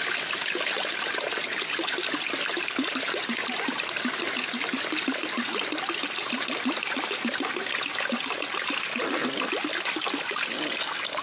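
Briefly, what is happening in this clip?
Water trickling and splashing steadily, running down a small channel over a bamboo water wheel into a shallow pond.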